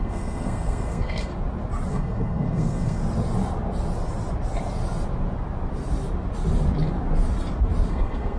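Aerosol spray paint can hissing in about ten short bursts with pauses between them, some brief and some about a second long.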